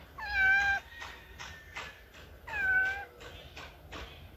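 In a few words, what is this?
cat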